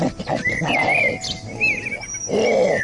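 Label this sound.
animal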